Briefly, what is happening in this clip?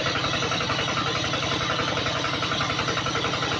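Small water pump's motor running steadily at constant speed, a continuous mechanical drone with a fast even pulse, as it draws pond water up the suction hose.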